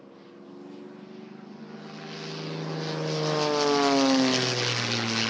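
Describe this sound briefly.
Propeller-driven giant-scale radio-controlled warbird model making two passes overhead.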